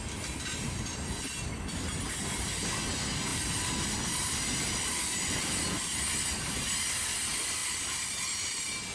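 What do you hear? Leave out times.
Freight cars of a mixed freight train rolling past: a steady rumble of steel wheels on rail, with high-pitched wheel squeal and scattered clicks from the wheels.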